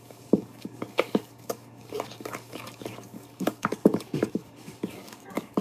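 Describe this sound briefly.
White spatula stirring thick, wet flour batter in a stainless steel bowl, making an irregular run of short, soft clicks as the batter is worked.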